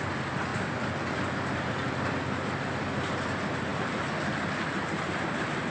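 Groundnut seed grading machine running, with groundnut kernels rattling over its sieve screens and pouring out of the chute in a steady, dense clatter.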